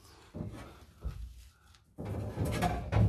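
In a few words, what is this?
handling noise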